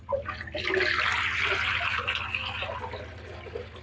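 Water pouring from a fish pond's PVC outflow pipe into a plastic bowl: a steady splashing rush that starts about half a second in and eases off near the end.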